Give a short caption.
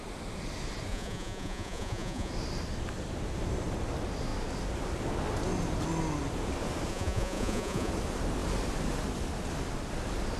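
Surf washing against rocks, a loud, steady rush of sea noise, with wind rumbling on the microphone.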